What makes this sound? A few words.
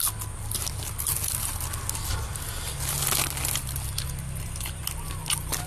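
plastic bag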